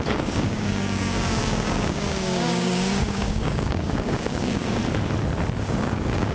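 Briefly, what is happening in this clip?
DJI Phantom 2 quadcopter's motors and propellers buzzing, heard from the GoPro on board.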